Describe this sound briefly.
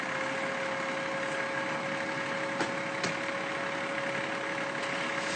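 A steady engine hum holding one pitch, over a rushing noise from a large burning boat, with a few sharp pops.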